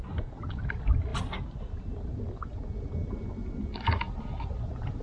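Water lapping against plastic kayak hulls, with scattered small knocks and clicks of gear on the kayaks, and a brief splash about four seconds in as a bass is lowered back into the water for release.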